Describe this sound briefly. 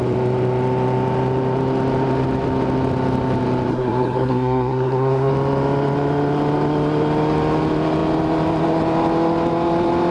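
Suzuki GSX750F inline-four running through a straight-through exhaust with no muffler, heard from on the moving bike.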